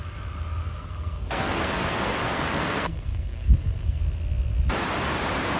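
Low wind rumble on the microphone, with two stretches of soft hiss about a second and a half long each and a single short thump a little past the middle.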